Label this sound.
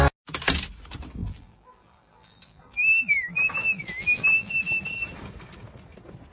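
whistle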